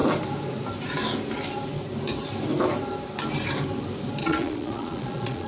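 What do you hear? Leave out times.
Gulab jamun balls deep-frying in hot oil in a kadhai, sizzling steadily.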